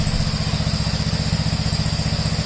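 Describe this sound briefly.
Gravely tractor engine running steadily at constant speed after a cold start in freezing weather, with its choke off.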